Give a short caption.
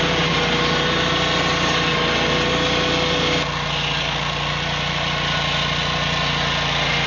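Lucas Mill swing-blade portable sawmill running steadily, its engine driving the circular blade through a log lengthwise to flatten the top.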